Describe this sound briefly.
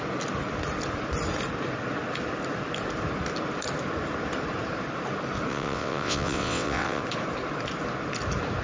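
A person chewing fried food close to the microphone, over a steady background hiss, with a few sharp clicks scattered through.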